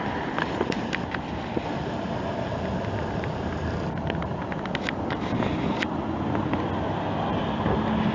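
Steady outdoor background noise, a low rumble with a murmur over it, broken by a few scattered sharp clicks.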